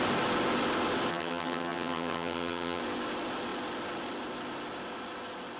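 Steady drone of a light aircraft's engine and propeller in flight, fading out gradually.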